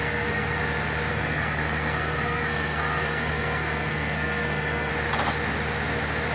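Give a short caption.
Pit-launched horizontal directional drilling machine and its hydraulic drive running steadily, a constant low mechanical drone with a steady hum.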